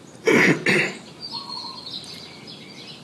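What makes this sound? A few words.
cough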